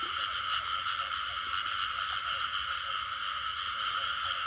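Dense chorus of many frogs calling at once, a continuous din with no break: a breeding chorus after the season's first rains.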